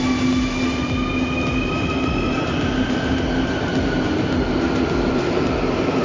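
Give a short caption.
Quito Metro CAF electric train accelerating along an underground platform. The traction motors give a whine of several tones that rises slowly in pitch, over a steady hum.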